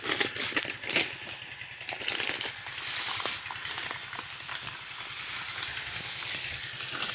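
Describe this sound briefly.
Plastic sacks and a foil packet crinkling and granules crackling as granular insecticide is poured out and mixed by hand, over the steady low chugging of a small stationary engine.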